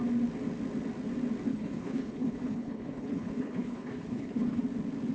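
Machinery running steadily, a continuous low humming din with no breaks.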